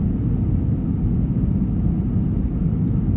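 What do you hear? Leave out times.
Steady low roar of an airliner's cabin in descent, the engines and airflow heard from a window seat over the wing.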